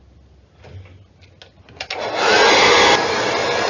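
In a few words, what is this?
hair dryer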